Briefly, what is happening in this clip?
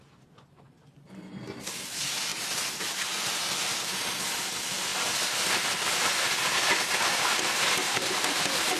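Sliced onions sizzling loudly on a hot flat-top griddle as metal tongs toss them.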